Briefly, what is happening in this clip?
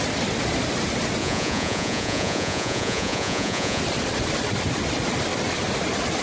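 Waterfall pouring into a rocky stream: a steady, even rush of falling and tumbling water that does not change.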